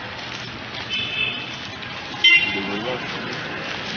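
Street ambience with a short, loud car-horn toot about two and a half seconds in, after a fainter high tone about a second in; indistinct voices follow the toot.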